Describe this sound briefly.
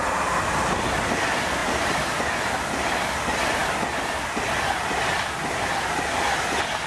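Two trains passing through the station at speed, one after the other.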